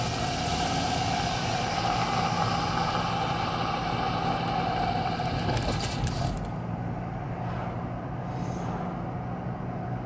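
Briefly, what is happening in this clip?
Steady road noise inside a moving car at about 34 mph: a low engine and drivetrain hum under tyre rumble.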